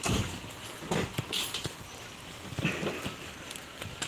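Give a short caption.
Irregular footsteps and scuffs on dry, bare earth, a few louder steps spaced unevenly, with some handling noise from the phone.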